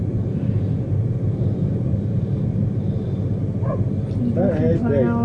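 Steady low rumble of open-air noise, then near the end a brief, drawn-out voiced call with one held note.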